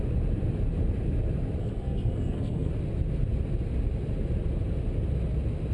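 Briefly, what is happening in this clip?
Steady low cockpit rumble of an Airbus A320 rolling out on the runway just after touchdown, easing slightly as the aircraft slows.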